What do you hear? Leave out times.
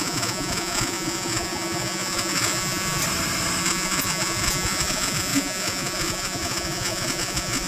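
Gas-fired unit running steadily with a hum and a high whine.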